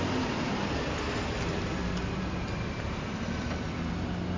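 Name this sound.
tow truck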